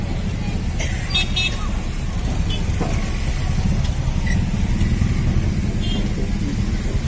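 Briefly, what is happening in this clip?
Steady low rumble of vehicle engines on a crowded ro-ro ferry deck, with background chatter from the crowd.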